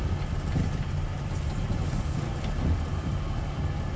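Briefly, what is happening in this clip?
Heavy truck's diesel engine running steadily, heard from inside the cab as a low, even engine note.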